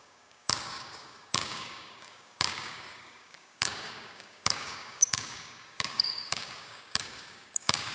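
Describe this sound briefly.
A basketball being dribbled on a hardwood gym floor.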